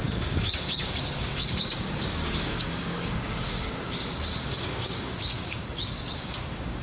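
A small bird chirping over and over: short high chirps, about two a second, starting about half a second in, over a low steady rumble.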